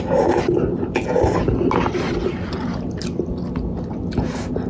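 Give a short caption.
Close-up mouth sounds of eating instant tonkotsu ramen: noodles slurped in from chopsticks and chewed, in irregular bursts of slurping with quieter chewing between.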